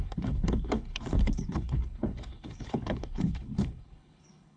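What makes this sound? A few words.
kayak handling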